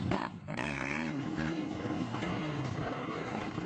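Kawasaki dirt bike engine revving hard under throttle, its pitch rising and falling, starting loud and suddenly.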